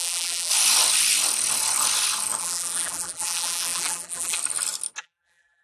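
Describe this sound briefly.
Power ratchet spinning a nut down onto an M6 bolt that clamps the striker bracket to the rear hatch glass.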